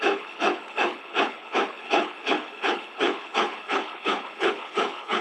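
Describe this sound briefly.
Exhaust beats of steam locomotive 32424, an Atlantic, pulling away with its train.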